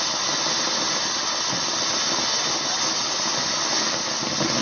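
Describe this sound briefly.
Legend Fireworks 'Passion and Fire' fountain spraying sparks with a steady hiss.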